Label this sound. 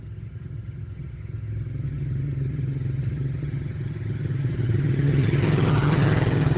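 motor vehicle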